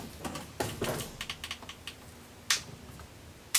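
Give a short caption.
Mosin-Nagant bolt-action rifle being handled and its bolt worked: a scatter of sharp metallic clicks and clacks.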